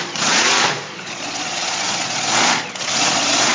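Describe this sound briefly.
Monster truck engine revving hard again and again, its pitch rising and falling, with frequent brief drops in level between bursts of throttle as the truck drives on the dirt.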